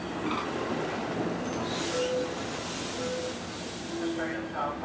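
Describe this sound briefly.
Amtrak Pacific Surfliner train pulling into a station.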